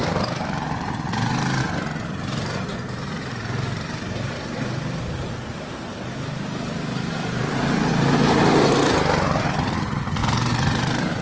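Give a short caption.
Go-kart's small engine running as it drives laps on grass, swelling louder with a rise and fall in pitch each time it passes close.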